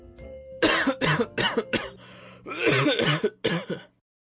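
A man coughing and clearing his throat into a microphone, several sharp coughs in a row, over a low steady mic buzz. Everything cuts off abruptly about four seconds in.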